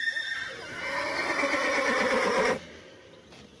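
A horse whinnying loudly: one long call lasting nearly three seconds that ends abruptly.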